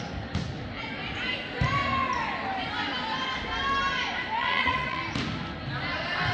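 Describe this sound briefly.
Indoor volleyball rally: the ball struck and hitting the floor, sneakers squeaking on the hardwood court, and players and spectators calling out, all echoing in a large gymnasium.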